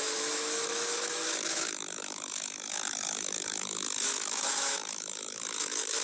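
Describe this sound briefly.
Porsche 911 Carrera 4S (992) twin-turbo flat-six accelerating hard on a flooded track, its note rising through the gears under a loud steady hiss of water spray from the tyres.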